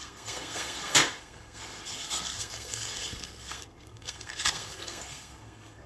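Kitchen handling sounds: a sharp knock about one and a half seconds in, a stretch of rustling, and a second, lighter knock a few seconds later as things are picked up and moved about.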